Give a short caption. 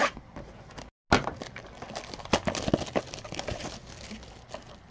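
Trading card packaging being handled and opened by hand: irregular crinkling, crackling and tearing of wrapping and a foil card pack.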